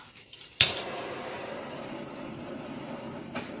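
Small handheld gas torch clicking alight about a second in, then a steady hissing flame.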